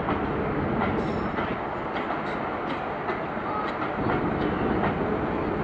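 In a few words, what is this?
diesel train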